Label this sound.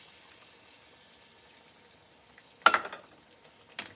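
frying pan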